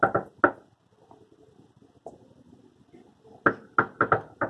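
Knocking on a front door: a quick run of about five knocks at the start, then a second run of about five knocks near the end.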